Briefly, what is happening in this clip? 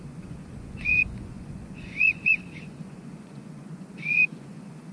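Wigeon whistles: short, clear rising-and-falling whistles, mostly in twos and threes, repeated throughout.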